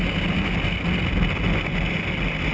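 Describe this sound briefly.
Single-engine piston light airplane in cruise flight: a steady drone of engine and propeller with air rushing past, heard from a camera mounted outside under the wing.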